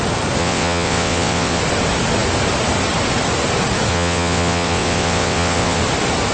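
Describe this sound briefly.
Shallow stream flowing over rocks and stones: a steady, even rush of water.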